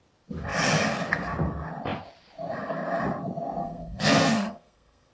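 Breathy non-speech vocal sounds and exhalations from a person, in two stretches of a second or more, the loudest a short burst of breath just before four and a half seconds in.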